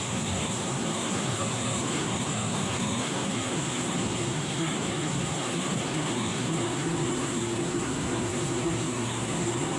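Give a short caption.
Engine-driven machine running steadily.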